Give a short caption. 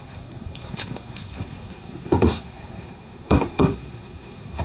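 Cats moving about on a plush cat-tree bed: a few dull thumps.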